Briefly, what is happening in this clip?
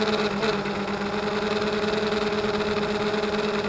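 DJI quadcopter's motors and propellers humming steadily in flight, heard from the camera on board. The pitch shifts slightly a few times.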